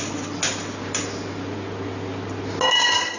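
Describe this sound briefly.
Stainless steel bowl and mesh sieve clinking as flour is tipped into the sieve: a few light clinks.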